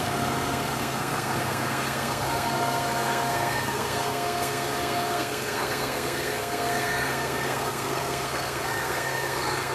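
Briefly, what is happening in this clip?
Okamoto 820A hydraulic surface grinder running, its electric motors and hydraulic unit giving a steady, even hum.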